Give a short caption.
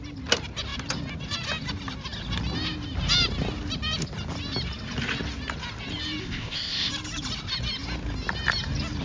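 A flock of zebra finches calling with many short, repeated calls and fluttering their wings as they come down to feed.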